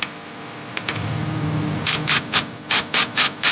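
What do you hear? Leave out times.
Ratchet wrench clicking while bolts are loosened on a Jeep Wrangler JL's factory front driveshaft. A few scattered clicks come first.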